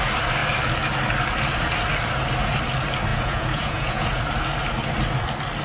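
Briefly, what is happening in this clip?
Beaten egg sizzling and crackling in a hot frying pan as it is poured over fried vegetables, a steady hiss, with a steady low hum underneath.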